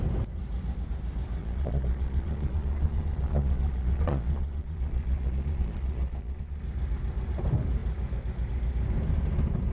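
Modified engine of a 1962 Volkswagen microbus running with a steady low rumble, first idling and then pulling away at low speed, with a short louder burst right at the start.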